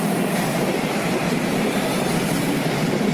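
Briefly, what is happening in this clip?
Container freight train rolling past at close range: the steady noise of its flat wagons' wheels running on the rails.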